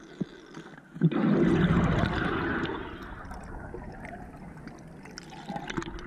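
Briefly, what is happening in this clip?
A scuba diver breathing underwater through a regulator.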